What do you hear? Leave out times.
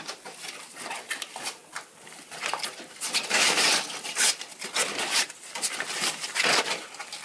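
Shiba Inu puppies scrabbling about, with soft coo-like puppy grunts.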